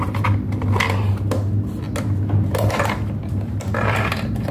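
The plastic control box of an industrial sewing machine's servo motor being worked loose and pulled off the motor housing: irregular clicks, knocks and rattles, over a steady low hum.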